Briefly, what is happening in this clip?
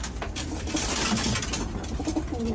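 Domestic pigeons cooing in a loft.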